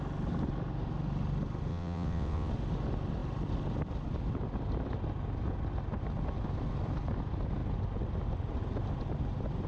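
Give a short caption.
Royal Enfield Classic single-cylinder engine and exhaust running steadily at highway cruising speed, heard from the bike's own handlebars, under a constant rush of wind and road noise.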